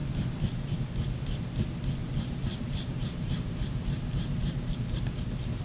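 Pencil shading on toned paper: faint, quick, even strokes, about four a second.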